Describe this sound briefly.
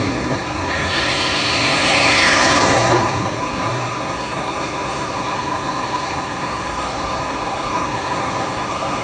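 Wood lathe running with a steady hum while a carbide turning tool cuts into the spinning bowl blank in about six passes, each cut swelling into a hiss and fading again.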